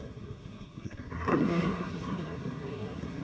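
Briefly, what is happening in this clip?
Automatic scooter engine running slowly.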